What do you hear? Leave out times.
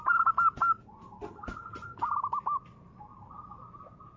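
Zebra dove (perkutut) giving its rapid, trilled cooing calls in short repeated phrases.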